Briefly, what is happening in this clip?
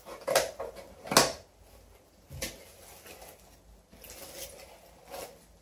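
Scissor blade slitting packing tape on a small cardboard box.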